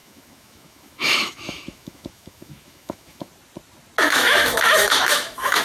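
Mostly quiet at first, with one short breathy huff about half a second in and a few soft ticks. Then suddenly a loud run of rapid, irregular clicks and taps: a pet's claws and a small object skittering on a hard tile floor.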